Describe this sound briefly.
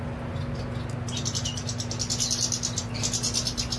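Caged European goldfinches twittering.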